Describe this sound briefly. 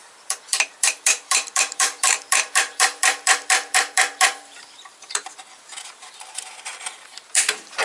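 Hand ratchet clicking in short bursts on bolts at the top of the engine, with small metal clinks of tool and bolts.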